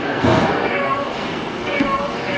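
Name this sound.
cat meow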